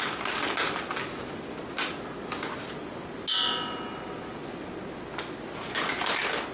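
Red plastic measuring spoon scooping seasoning out of a paper packet, with crinkling and scraping in two short spells. Just before three and a half seconds in comes one sharp tap that rings briefly, the spoon knocking against the stainless steel mixing bowl.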